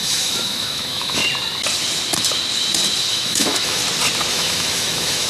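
Steady high-pitched insect drone, with three sharp knocks about half a second apart a little over one and a half seconds in.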